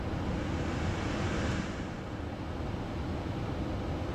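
Steady rush of airflow and engine noise inside the cockpit of an Embraer Phenom 300E business jet in flight, with no distinct tones or knocks.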